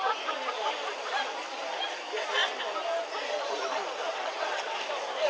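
Crowd chatter: many people talking at once, with no one voice standing out.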